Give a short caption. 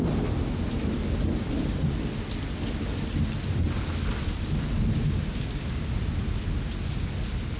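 Thunderstorm of a tropical wave: heavy rain falls steadily while thunder rumbles again and again.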